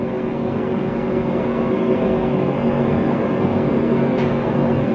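Steady mechanical hum with a few fixed tones: the room tone of a small bathroom. There is a faint tick about four seconds in.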